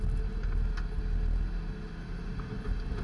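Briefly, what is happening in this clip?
Toyota Tacoma prerunner pickup being driven over a dirt and gravel rally course: the engine running under load with the rumble of tyres on the rough surface.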